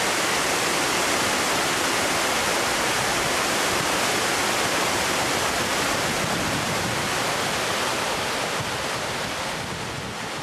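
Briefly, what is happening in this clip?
Steady rushing of a three-tiered mountain waterfall, water pouring and splashing over rock.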